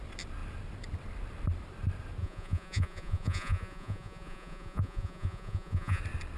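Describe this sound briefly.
Skis running through powder snow, a soft hiss that swells and fades with the turns, broken by irregular sharp knocks and low thumps.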